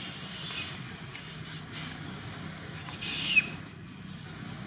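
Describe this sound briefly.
Long-tailed macaque screaming in distress while under attack.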